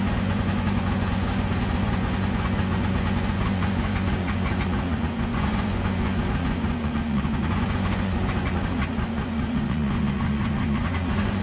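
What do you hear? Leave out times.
Ski-Doo snowmobile's two-stroke engine cold-starting on the recoil pull cord.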